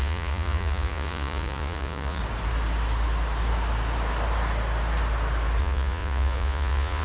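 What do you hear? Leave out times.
A steady low rumble of road traffic.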